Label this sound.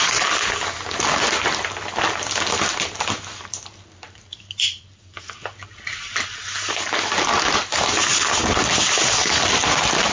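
plastic packaging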